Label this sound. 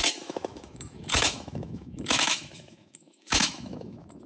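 submachine gun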